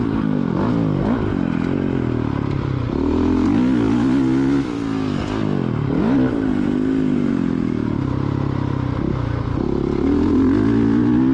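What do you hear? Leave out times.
Honda CRF450R's single-cylinder four-stroke engine under hard riding, heard from on the bike.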